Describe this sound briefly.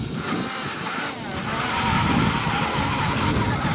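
Electric motors and gearboxes of a radio-controlled toy wheel loader whining in short runs as it lifts, reverses and drives. The pitch rises and falls as the motors start and stop, with two brief pauses.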